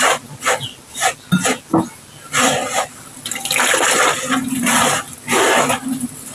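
Hands working crumbly flour dough in a wooden bowl, in short soft strokes about twice a second. About three and a half seconds in, water poured from a glass jug trickles onto the dough, and the mixing turns wetter and more continuous.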